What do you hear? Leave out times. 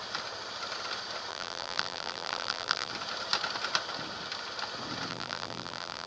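Ride noise from a motorcycle on a rough dirt road, heard through a bike-mounted camera: a steady hiss with frequent small clicks and knocks from bumps.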